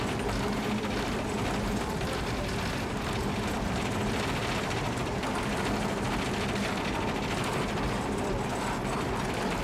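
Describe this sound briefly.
Hiroden 100-type tram car 101, a Taisho-style streetcar, running along street track, heard from inside its cab: a steady running rumble of wheels on rail with dense rattling and clicking from the car.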